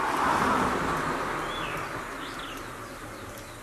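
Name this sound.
woodpecker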